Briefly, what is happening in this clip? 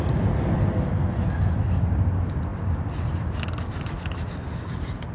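Wind buffeting the microphone.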